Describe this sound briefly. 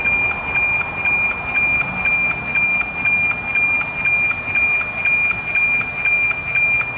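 NOAA 19 weather satellite's APT image signal received on 137.1 MHz through an RTL-SDR and SDR#.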